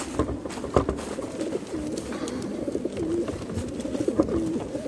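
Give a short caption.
A crowd of racing pigeons cooing together in their transport crates, many low calls overlapping steadily, with a few scattered clicks and knocks.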